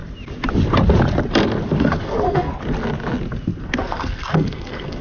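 Kayak being paddled: paddle strokes splashing in the water, with a few sharp knocks of the paddle against the kayak.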